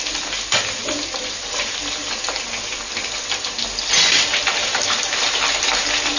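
Marinated chicken pieces sizzling and crackling as they deep-fry in oil at medium heat, stirred with a slotted metal spoon. There is a light tap just under half a second in and a sharper clink about four seconds in.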